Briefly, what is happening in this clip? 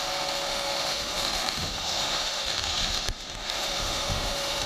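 Petrol brush cutter (string trimmer) running fast while cutting grass and weeds, a continuous high engine note whose pitch dips briefly and recovers several times under load.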